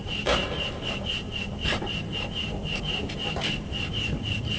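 Plastic wall switch and its wires being handled and worked into place, rubbing and scraping, with a sharp click about half a second in and a lighter one near two seconds. A high chirp repeats steadily about four to five times a second underneath.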